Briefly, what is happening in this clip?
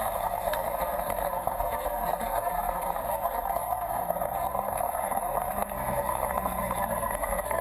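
Polaris RZR 1000 side-by-side's engine running steadily as it drives up a shallow creek, with a constant mid-pitched rush over the engine note.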